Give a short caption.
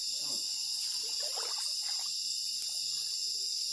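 Night insects chorusing: a steady, high shrill with a pulsing layer above it. Faint voices in the background.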